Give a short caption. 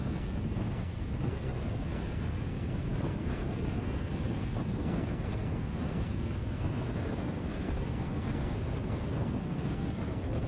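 Steady road and wind noise from a car driving along a highway, a constant low rush with wind buffeting the microphone.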